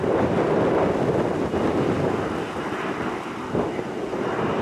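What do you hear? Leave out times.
Boeing 777-300ER's GE90 jet engines roaring during the landing rollout, a loud, steady rumble with a faint high whine.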